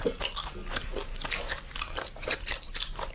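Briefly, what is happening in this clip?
Close-miked biting and chewing of sweet-and-spicy Chinese sausage (lachang): a continuous run of irregular small clicks and crunches from the mouth.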